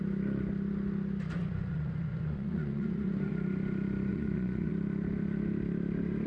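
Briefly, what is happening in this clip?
Motorcycle engine running steadily while riding, with a faint whine above it.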